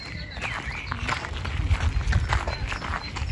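Footsteps crunching on a gravel path, an irregular tread several steps a second, over a low rumble on the microphone.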